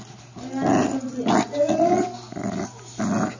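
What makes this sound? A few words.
dog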